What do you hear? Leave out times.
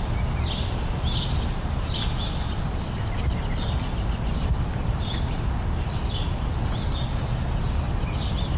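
Birds chirping over and over above a steady low background rumble.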